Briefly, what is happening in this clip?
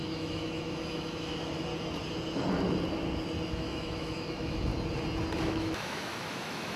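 Water rushing and churning into a flooding dry dock around a ship's stern, rudder and propeller: a loud, steady rushing noise.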